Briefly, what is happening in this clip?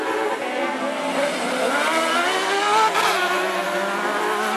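Several superbuggies racing together on a dirt autocross track, their engines revving up and down through the gears as the pack goes past.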